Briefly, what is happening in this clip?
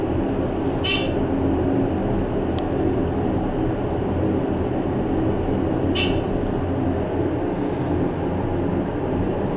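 Dover hydraulic elevator car travelling down, heard from inside the cab: a steady hum and rumble.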